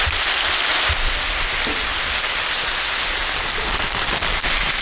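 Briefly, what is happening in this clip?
Sliced meat and freshly poured sukiyaki sauce sizzling on a hot round iron griddle, a steady hiss.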